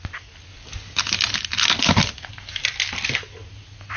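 Vinyl record jackets in glossy outer sleeves rustling and crinkling as one album is slid off the front of the stack to show the next. A string of handling noises starts about a second in, is loudest around the middle and stops shortly before the end.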